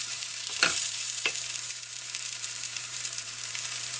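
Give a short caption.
Kimchi pancakes (kimchijeon) frying in oil in a pan, a steady sizzle and crackle like the sound of rain.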